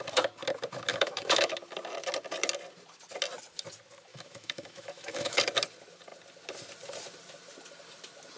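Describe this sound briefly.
A hand tool scraping and prying at a black ABS plastic shower drain flange and its nut, making irregular clicks and scrapes.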